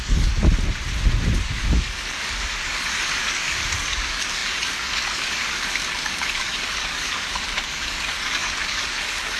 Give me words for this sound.
Soundscapes > Nature
Atmospheric river 10/24/2021
Heavy downpours called Atmospheric rivers , California
heavy-rain, nature, atmospheric-river, rain, field-recordings